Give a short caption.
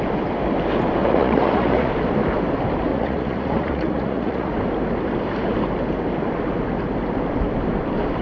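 River current running over a stony bank, a steady wash of moving water.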